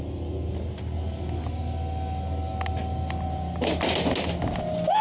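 Steady low hum, then a quick cluster of sharp clicks and knocks about four seconds in, and a short pitched sound that rises and falls near the end.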